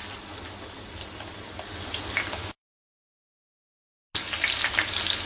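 Sliced onions frying in hot oil in an aluminium pan: a steady sizzle. It cuts out to dead silence for about a second and a half partway through, then comes back louder.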